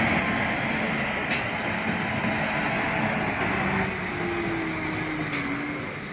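Mercedes-Benz Actros logging truck with a loaded log trailer driving past on a gravel road: its diesel engine running steadily with tyre and road noise, getting a little quieter near the end as the trailer goes by.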